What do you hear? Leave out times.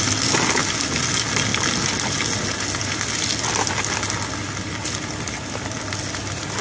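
Pot boiling on a portable gas camping stove.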